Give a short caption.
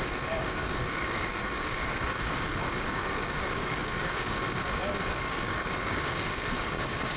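Steady high-pitched hum and hiss throughout.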